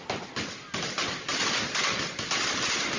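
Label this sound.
fireworks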